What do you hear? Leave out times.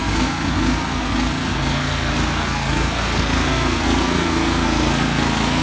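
Gasoline engine of a 13 hp wheeled hot-water pressure washer running steadily.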